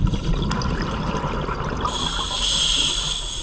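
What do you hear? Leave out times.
A scuba diver breathing through a regulator underwater, about eight breaths.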